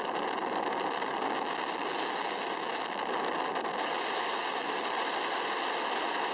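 Steady rushing tyre and wind noise from a velomobile rolling along a paved road at cycling speed.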